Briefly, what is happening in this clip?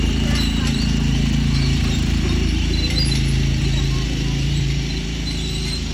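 Engine of a compact machine moving a portable building, running steadily with a low hum.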